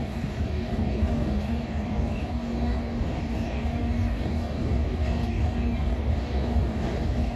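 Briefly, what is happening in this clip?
Paducah and Louisville Railroad freight cars rolling past at speed: a steady, loud rumble and clatter of steel wheels on the rails, with a faint hum that comes and goes.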